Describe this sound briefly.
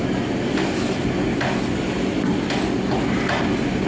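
Scattered light taps, knocks and crunches at irregular intervals as stiff, rigidized ceramic fiber blanket is packed by hand into a sheet-steel forge box. A steady low hum runs underneath.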